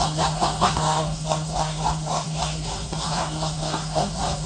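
Oil-paint brush working paint onto a canvas: faint, scratchy strokes at about three a second as colour is blocked in.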